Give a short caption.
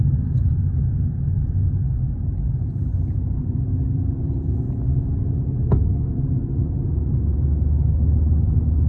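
Steady low rumble of a car's tyres and engine at cruising speed, heard from inside the cabin.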